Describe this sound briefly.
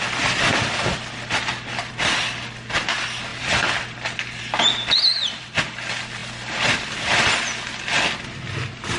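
Clear plastic packaging crinkling and rustling by hand, with irregular crackles and light taps as a parcel is unwrapped.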